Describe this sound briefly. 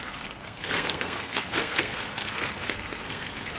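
A plastic bag of mulch crinkling as it is handled and emptied, with irregular rustling and crackling as the mulch pours out and is spread by hand.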